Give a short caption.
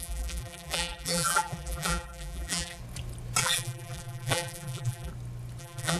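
Metal spoon clinking and scraping against a stainless steel saucepan while stirring a thick vegetable sauce.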